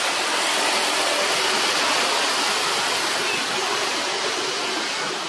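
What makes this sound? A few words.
ambient noise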